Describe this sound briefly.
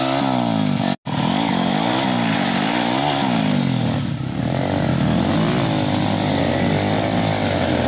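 Trail motorcycle engines revving up and down again and again, buzzy and high-pitched, as a bike stuck in loose dirt and mud is forced forward with the rear wheel spinning.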